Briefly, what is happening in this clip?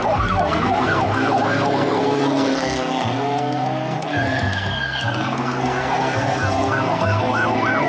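Drift car sliding in circles: its engine revs up and down over and over and its tyres squeal in repeated rushes, with a siren wailing over it.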